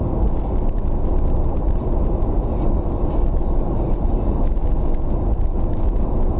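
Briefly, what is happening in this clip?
Car driving at a steady speed, heard from inside the cabin: a steady low rumble of engine and tyres on the road.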